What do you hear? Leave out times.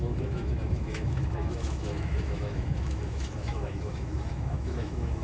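Inside a coach of a High Speed Train hauled by Class 43 power cars, running at speed: a steady low rumble of wheels on rail with scattered sharp clicks.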